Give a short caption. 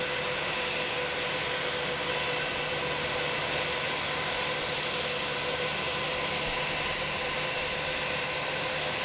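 Jet engine noise from a Finnair Airbus A321-200, running steadily: an even whine and rush with a few constant tones, and no rise or fall in pitch.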